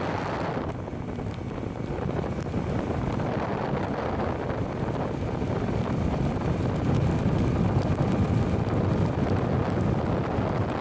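Loud wind rushing over the microphone, steady throughout, over the low rumble of a moving vehicle.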